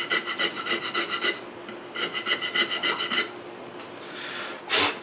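Rasp filing the inside of a wooden rifle buttstock's inletting in quick, even back-and-forth strokes, in two runs with a short pause between, relieving high spots so the receiver fits. A single sharp knock near the end.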